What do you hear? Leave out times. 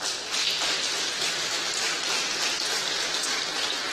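Congregation applauding.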